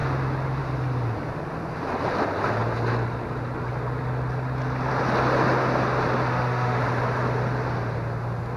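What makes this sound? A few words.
waves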